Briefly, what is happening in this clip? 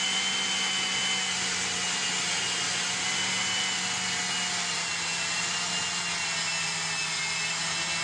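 Electric magnetic-base drill boring a hole through a steel plate: a steady motor whine over cutting noise.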